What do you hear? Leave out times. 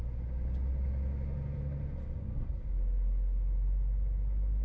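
Steady low rumble of a Scania S500 truck's engine and road noise, heard from inside the cab while driving slowly.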